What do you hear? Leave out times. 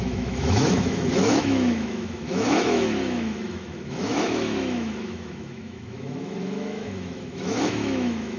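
Turbocharged small-block Ford V8 in a Foxbody Mustang running on its first start-up with a newly built custom turbo kit.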